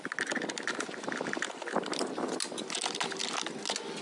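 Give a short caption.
A hand tool clicking and rattling against the plastic air box while its T25 Torx bolts are being backed out: irregular sharp clicks over light rustling.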